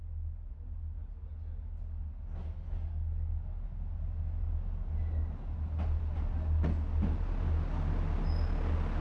main station, Aix-en-Provence, France - station ambience
morning ambience Aix en Provence main station, announcement, regional train is arriving, drone
(PCM D50, Primo EM172)